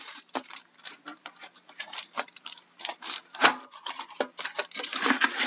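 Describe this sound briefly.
Plastic shrink-wrap crinkling and tearing as it is slit and pulled off a metal card tin, with sharp clinks and clicks of the tin and its lid being handled.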